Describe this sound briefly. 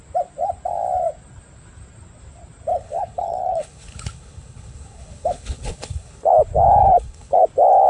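Spotted dove cooing: a few short, soft coos.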